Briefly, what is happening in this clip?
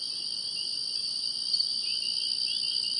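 A chorus of crickets chirping steadily, a night-time soundscape played as the act's opening, fading up as it begins. A few faint ticks sit over it.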